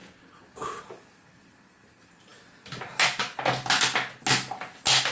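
A man's heavy breathy exhalations, several in quick succession near the end, as he catches his breath after chugging a 1.5-litre cola.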